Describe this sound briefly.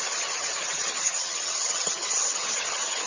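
Food frying in a cooking pan.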